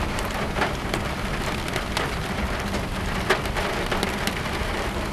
North Coogee WA, Australia - Electrical Storm Just Off The Coast
There was a series of electrical storms just off the coast tonight, looming over garden island, and south to Kwinana. I jumped in the car and headed down to the water to catch some better views of the storm, and I waited for it to get close enough to hear. The rain on the roof is the very edge of the storm and the ocean was just flashing from about 5 strikes a minute, 180 degrees around me. Recorded from inside my car, with the window down. The wind noise is the sound of the wind whipping through the door frame. I was getting pretty wet with the window down, but it provided the best sound. Thanks to Zak for the company while recording this, Recorded on a Zoom H2N, Zoom windshield, with ATH-M40x headphones.
November 2017